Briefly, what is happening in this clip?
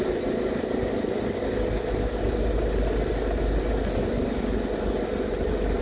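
Steady cabin noise from a car driving slowly: engine and road rumble with a steady hum.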